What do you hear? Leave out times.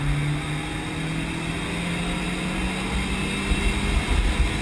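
Mitsubishi Lancer Evo VI Tommi Mäkinen's mechanically stock turbocharged 2.0-litre four-cylinder engine, heard from inside the cabin on track. The engine note rises in pitch under acceleration and drops away when the driver lifts, over and over.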